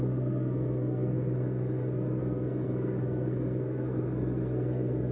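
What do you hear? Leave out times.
Turbocharged John Deere 1025R's three-cylinder diesel engine running steadily under load as the tractor pushes snow with its front blade.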